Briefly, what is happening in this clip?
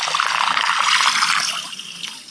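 Water trickling and splashing as a casting lure is drawn back through the surface on its line.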